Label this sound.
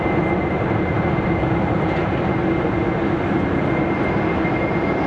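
jet engine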